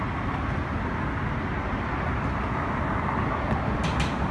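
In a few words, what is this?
traffic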